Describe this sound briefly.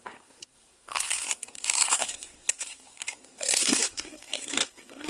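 Close-miked chewing with many small wet mouth clicks as rice and shumai are eaten.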